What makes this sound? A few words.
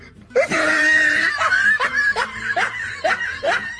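laughter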